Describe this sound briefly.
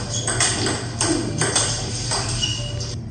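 Table tennis rally: the ball clicking off bats and table in quick succession.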